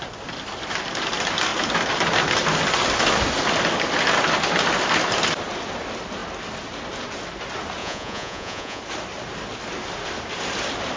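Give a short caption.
Steady rain of a sudden summer shower, with many small drop hits.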